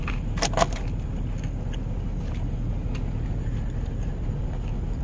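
Steady low rumble inside a vehicle's cabin, with a couple of short, sharp clicks in the first second.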